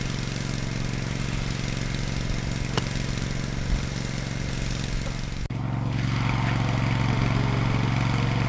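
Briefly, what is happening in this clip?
A small engine running steadily with a low, even hum.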